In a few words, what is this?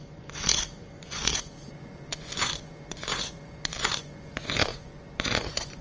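pepper mill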